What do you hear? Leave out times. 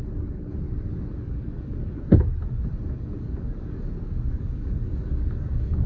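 Low rumble of wind buffeting the microphone and road noise as a skiff rides on its trailer behind a towing vehicle.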